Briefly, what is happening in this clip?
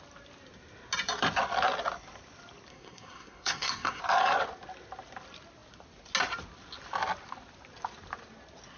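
A spatula stirring a thick, wet mix of cabbage, potatoes and beef in a large skillet.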